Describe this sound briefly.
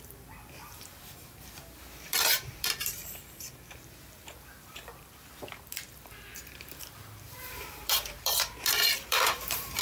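Metal fork clinking and scraping against a ceramic plate of noodles, in short clusters of sharp clicks with quiet stretches between.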